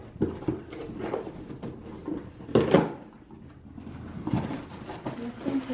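Rustling and knocking of a gift being unwrapped and its box handled, in irregular bursts, the loudest about two and a half seconds in.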